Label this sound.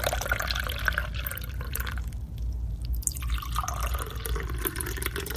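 pouring liquid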